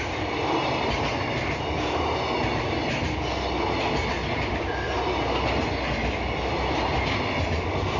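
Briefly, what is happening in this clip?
Container freight train passing at close range, its wagons' wheels running steadily along the rails.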